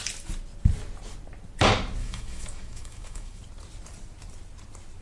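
Hands handling a foil trading-card pack and a stack of cards: a few light crinkles at first, a soft thump about half a second in, and a sharp tap about one and a half seconds in, the loudest sound.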